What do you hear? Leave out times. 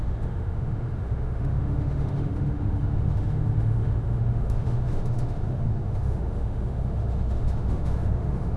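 Inside a city bus cruising along a road: the engine runs steadily under the tyre and road noise, with occasional light clicks and rattles from the cabin.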